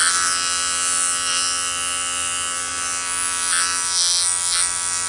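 Wahl Creativa cordless clipper with its 5-in-1 blade set to a 15, buzzing steadily as it clips a toy poodle's curly coat.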